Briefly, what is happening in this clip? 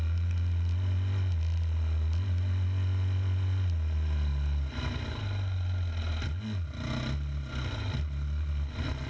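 2006 Yamaha YZ250F's single-cylinder four-stroke engine running under load, up close, its revs rising and falling with the throttle.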